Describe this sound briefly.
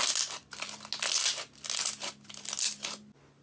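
Slime squeezed and kneaded by hand.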